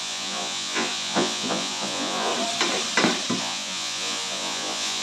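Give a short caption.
Pieces of pork sizzling in a stainless steel frying pan as their fat renders out, with a steady hiss and scattered spattering pops, and a spoon scraping and tapping against the pan now and then.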